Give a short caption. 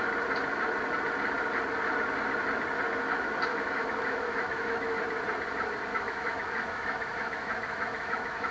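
Bachmann Class 47 model locomotive's DCC sound decoder playing a diesel engine running steadily through its small onboard speaker, thin, with little bass.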